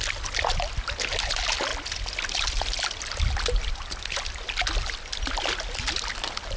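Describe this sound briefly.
Water splashing in irregular bursts as a hooked brown trout thrashes at the surface and is drawn into a landing net.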